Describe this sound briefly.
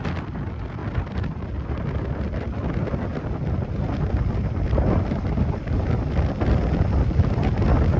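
Running noise of a moving passenger train's couchette car: a steady rumble of wheels on the rails with a few sharper clacks.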